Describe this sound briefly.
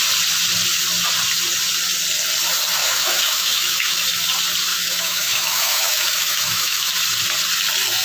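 Turmeric-and-salt-rubbed fish pieces deep-frying in hot mustard oil in a kadhai, a loud, steady sizzling hiss.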